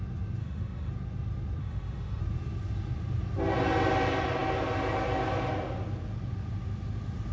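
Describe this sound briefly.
Canadian National freight locomotive's air horn sounding a chord in the grade-crossing pattern: long, long, short, long.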